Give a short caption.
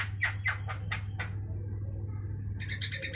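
Javan myna (jalak kebo) giving bursts of quick, harsh, chattering squawks.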